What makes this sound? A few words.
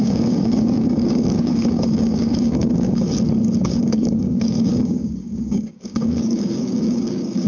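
bicycle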